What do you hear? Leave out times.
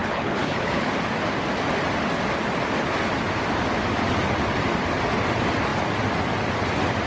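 Heavy tropical downpour: loud, steady, unbroken hiss of rain pouring onto the street and roofs.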